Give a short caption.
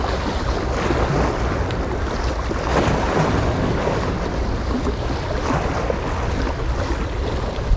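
Sea waves washing with wind buffeting the microphone: a steady rush that swells louder several times.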